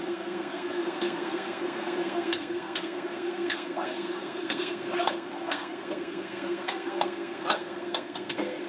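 A metal spatula scrapes and clinks against a steel wok in irregular strokes as a saucy stir-fry sizzles, over a steady hum.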